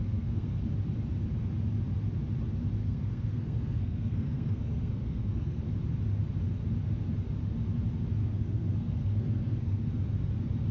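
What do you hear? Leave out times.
Steady low rumble of jet airliner cabin noise, engines and rushing airflow heard from a window seat, during the descent toward landing.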